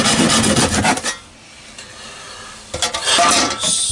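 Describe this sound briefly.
Hand saw cutting through a wooden board.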